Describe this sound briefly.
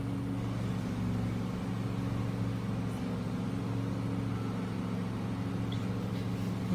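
Steady low machine hum, several even tones held without change, from a motor or appliance running in the room.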